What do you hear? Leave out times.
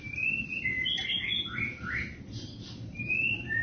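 Small birds chirping.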